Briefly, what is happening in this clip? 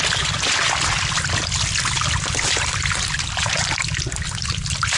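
Wet mud and shallow water sloshing and trickling as metal bowls scoop through a muddy pond bed.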